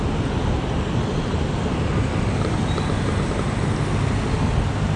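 Steady road traffic noise from a busy multi-lane city street, with wind rumbling on the microphone.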